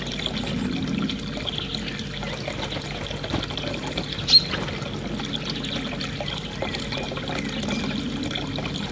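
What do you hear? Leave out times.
Steady trickle of running water.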